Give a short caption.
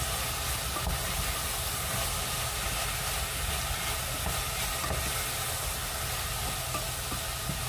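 Diced vegetables and cherry tomatoes sizzling in olive oil in a stainless steel pot while a wooden spoon stirs them, knocking lightly against the pot a few times.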